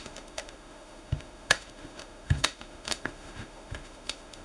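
Light clicks and taps from the metal frame and plastic parts of a 7-inch LCD panel as it is handled and pressed back together, about a dozen sharp ticks at irregular spacing, with two louder snaps near the middle.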